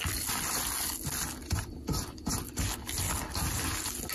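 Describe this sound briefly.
A gloved hand kneading and squeezing minced pork with chopped vegetables in a stainless steel bowl: an irregular run of soft squishing and crinkling, with a few sharper taps.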